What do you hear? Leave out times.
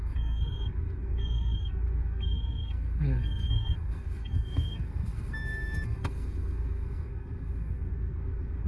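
Mahindra Scorpio N's engine and road noise heard from inside the cabin while driving.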